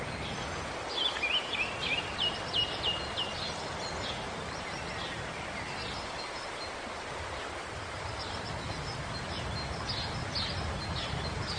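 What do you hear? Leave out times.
Outdoor ambience: small birds chirping in short runs of rapid high notes, several times, over a steady low background rumble.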